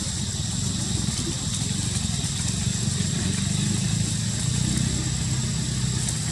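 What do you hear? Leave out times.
Outdoor background noise: a steady low rumble under a thin, steady high-pitched tone.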